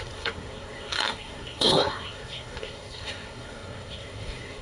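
Metal knocks and clatter from handling the Weber Smokey Mountain smoker's steel lid as it comes off, with a louder clank about one and a half seconds in. Birds chirp faintly in the background.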